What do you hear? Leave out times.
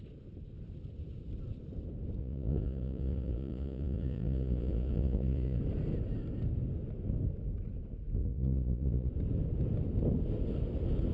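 Wind buffeting the microphone with the hiss and scrape of skis on packed snow as a skier runs downhill.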